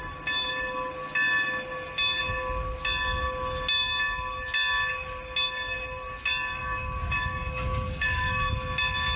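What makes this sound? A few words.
bell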